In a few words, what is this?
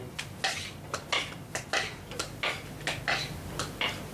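clicking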